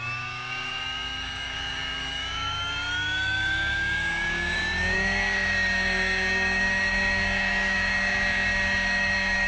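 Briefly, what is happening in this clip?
KDS 450Q electric RC helicopter heard from a camera on its landing skid.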